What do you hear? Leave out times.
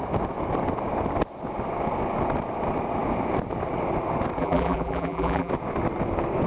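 Heavy wind noise buffeting the microphone of a camera riding on a moving motorcycle, with engine and road noise underneath.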